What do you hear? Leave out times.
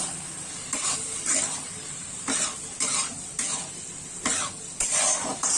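Cut okra sizzling in hot oil and fried masala in a metal kadhai while a metal spatula stirs it, scraping the pan in repeated irregular strokes over a steady frying hiss.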